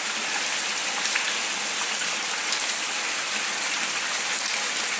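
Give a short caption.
Steady rain falling on wet paving stones, with scattered single drops ticking close by.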